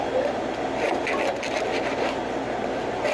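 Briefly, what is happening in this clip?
Commercial kitchen background: a steady hum with scattered clicks, knocks and scrapes of hands and utensils at work on a long baguette sandwich.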